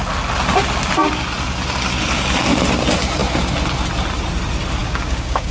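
1958 Cadillac Fleetwood Sixty's V8 running as the car rolls slowly past. A short, loud toot, likely its horn, comes about a second in.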